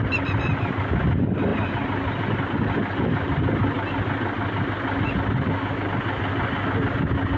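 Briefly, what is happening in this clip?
Wind rumbling on the microphone in uneven gusts over a steady low hum.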